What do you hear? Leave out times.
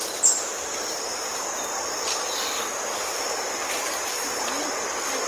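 Forest insects drone steadily at a high pitch.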